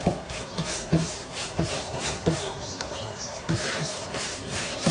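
Paintbrush bristles stroking liquid anti-woodworm treatment onto a bare wooden drawer: faint, repeated brush strokes, a little under two a second.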